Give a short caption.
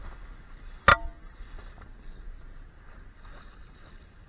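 Steady rush of wind and water aboard a Laser 2 sailing dinghy moving in strong wind.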